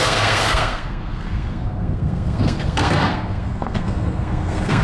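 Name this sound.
water jet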